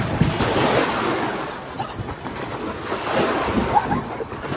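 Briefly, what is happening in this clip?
Small waves breaking and washing up a sandy shore.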